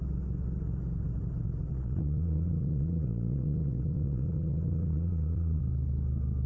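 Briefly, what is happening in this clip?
Yamaha MT-07's parallel-twin engine and exhaust running at low revs as the motorcycle creeps through slow traffic.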